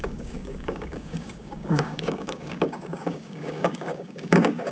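Kayak and paddle being handled at the water's edge: a series of irregular hollow knocks and scrapes, the loudest about four and a half seconds in.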